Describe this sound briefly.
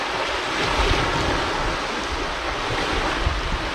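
Steady rush of canal water pouring over a low stone weir and rapids.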